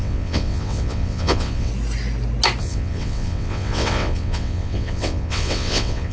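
Diana 48 side-lever spring air rifle being loaded by hand: small clicks at the breech, then one sharp metallic click about two and a half seconds in as the loading mechanism shuts. Softer rustling follows as the rifle is brought down onto the bench, over a steady low hum.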